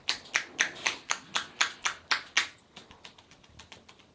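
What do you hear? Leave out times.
Massage hands patting and tapping on bare skin.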